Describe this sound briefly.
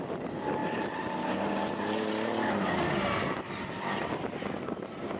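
Two race cars' engines running hard around a circuit, over steady tyre and road noise.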